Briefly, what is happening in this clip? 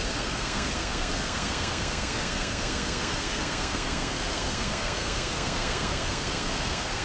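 Waterfall rushing in a steady, unbroken roar of falling water.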